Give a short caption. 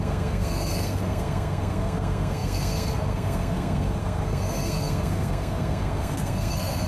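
Hand-squeezed nebulizer puffing Bitrex test solution into a fit-test hood.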